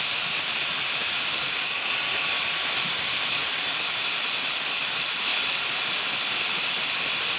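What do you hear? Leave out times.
Handheld angle grinder with an abrasive disc running steadily against a steel cylindrical hinge, grinding the oily surface clean before welding.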